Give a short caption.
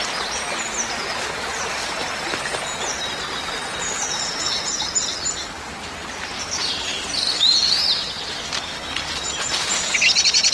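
Woodland birds singing: many short chirps and whistles.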